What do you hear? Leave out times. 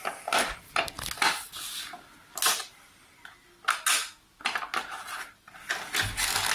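Hands handling the plastic chassis of a 1:18 Ferrari 458 Italia remote-control toy car: a series of sharp plastic clicks and taps.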